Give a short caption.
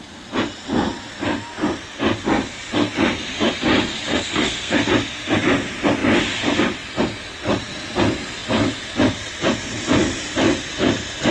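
Two steam locomotives double-heading a train, their exhaust chuffing in a rapid, even beat that grows steadily louder as they approach.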